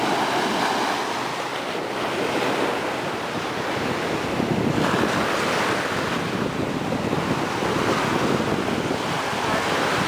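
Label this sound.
ocean surf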